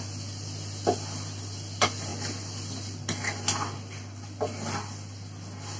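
Wooden spatula stirring whole amla through grainy, just-melting sugar in a nonstick kadhai. It makes light, irregular knocks and scrapes against the pan, about one a second, with a quick cluster a little past the middle, over a steady low hum.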